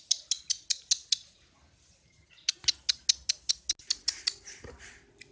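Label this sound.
animal call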